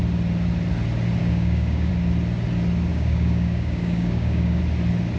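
Cabin drone of a Cessna 310's twin piston engines and propellers in flight: a steady low hum whose pitch bands slowly swell and fade.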